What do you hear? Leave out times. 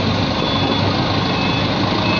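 Forklift reversing alarm sounding a single high beep over and over at an even pace, over the steady running of the forklift's engine.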